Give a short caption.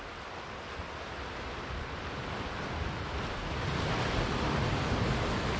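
Sea swell breaking and washing onto a pebble shore. It swells gradually.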